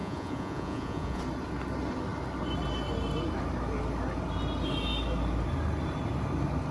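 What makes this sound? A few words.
cooking griddle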